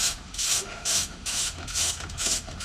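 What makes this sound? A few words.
ratchet wrench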